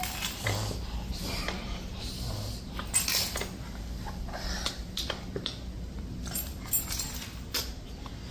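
Scattered light mechanical clicks and knocks over a steady low hum. Near the end, a louder steady noise starts abruptly.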